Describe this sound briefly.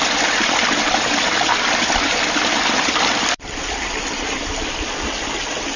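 A brook running steadily through a gorge, a continuous rush of water.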